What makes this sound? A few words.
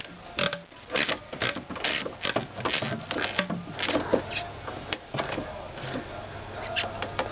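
coolant tank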